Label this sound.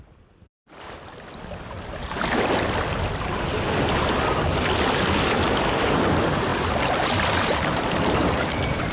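waves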